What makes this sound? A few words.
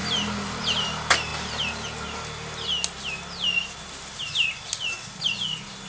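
hoe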